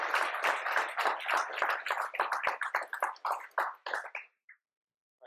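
Audience applauding: a burst of clapping that starts at once and thins out, dying away about four seconds in.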